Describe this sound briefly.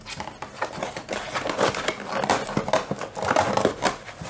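Hands opening a cardboard trading-card hobby box and handling the wrapped pack inside.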